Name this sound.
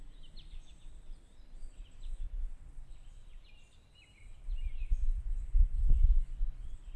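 birds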